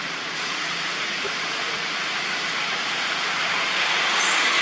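Steady hiss of outdoor background noise with no clear single source, swelling louder about four seconds in.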